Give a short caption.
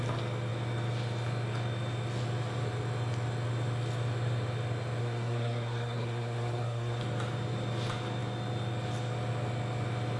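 Steady low machine hum of commercial kitchen equipment, with faint steady tones above it.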